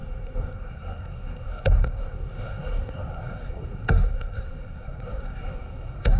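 Three steel-tip darts thrown one after another, each landing in a Winmau Blade 6 bristle dartboard with a sharp thud, about two seconds apart.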